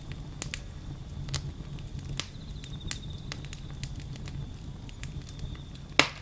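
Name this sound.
campfire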